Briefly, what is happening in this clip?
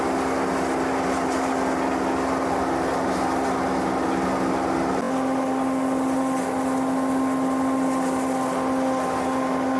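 Electric spice-grinding mill running loud and steady while grinding whole dried red chillies into powder.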